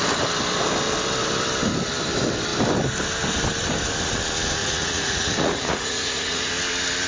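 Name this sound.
moped engine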